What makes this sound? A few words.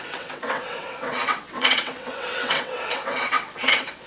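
breathing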